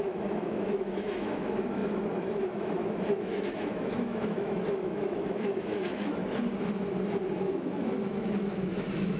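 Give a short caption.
Adtranz M-4 electric subway-elevated trains moving past the platform, their wheels running on the rails. Whining traction tones glide upward as a train gathers speed.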